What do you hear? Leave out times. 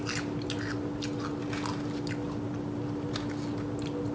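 A person chewing a mouthful of taco, with irregular crunching and crackling bites.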